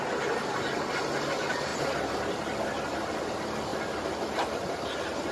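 Salvage crane's engine running steadily under load while it slowly hoists a sunken tugboat on its wire rope.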